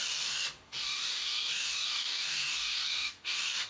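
Small electric drive motors of a ROBOTIS PLAY 700 OLLOBOT robot car whining as it drives under phone-app control. The whine stops briefly about a second in and twice near the end, starting again each time.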